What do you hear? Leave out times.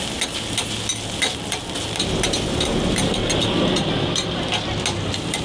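Metal spatula and scraper clacking and scraping quickly on a steel flat-top griddle, chopping pieces of meat, over the steady sizzle of burger patties frying.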